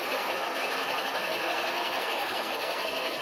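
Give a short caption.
Vertical milling machine running a boring tool around the inside of a ZIL truck brake drum, a steady machining noise as the drum's braking surface is bored out.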